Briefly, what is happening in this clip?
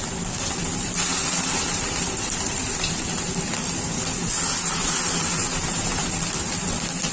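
Bitter gourd and egg fritter mixture frying in hot mustard oil in a kadai.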